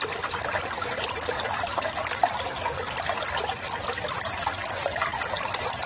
Went out for a walk with my recording gear to a woods not far from my home. Due to the amount of rain we have had recently there is quite a lot of water running off the fields and it has created a few extra streams in this woods, which are usually dry in the summer. I found a nice little spot to record the trickling of the water.
Weather - Cold, Dry, partly cloudy and a light breeze
Microphone - 2 x DPA4060
Recorder - Sound Devices Mixpre-D & Tascam DR100
Cornwall, UK